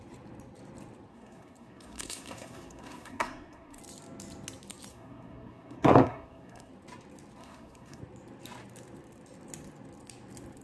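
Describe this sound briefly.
Irregular sharp clicks and snaps of white support material being broken off a colour 3D print with needle-nose pliers and fingers.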